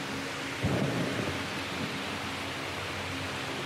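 Steady, faint background hiss with a low hum under it, during a pause in speech; a slight soft sound rises about a second in.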